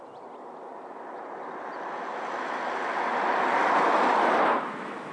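Camouflaged Volkswagen T-Cross prototype approaching and driving past close by: a rushing road noise that swells steadily to a peak about four and a half seconds in, then falls away suddenly as the car goes by.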